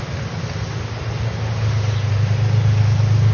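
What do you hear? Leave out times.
Insects trilling in one steady high-pitched buzz over a steady low hum.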